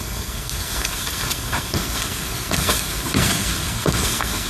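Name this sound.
footsteps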